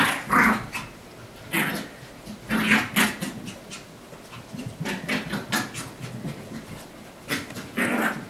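Maltese puppy making short playful vocal noises in about five separate bursts while pushing and wrestling a ball.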